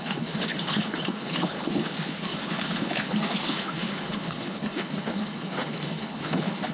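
Irregular light taps and clicks, scattered a few to the second, over a steady low hum.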